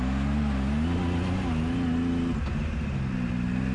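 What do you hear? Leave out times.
Turbocharged Yamaha YXZ1000R side-by-side's three-cylinder engine under hard throttle, its pitch repeatedly climbing and dropping as it accelerates and backs off.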